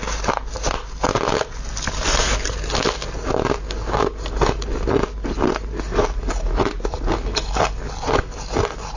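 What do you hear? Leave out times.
Hard ice being bitten and chewed close to the microphone: dense, rapid crunching all through.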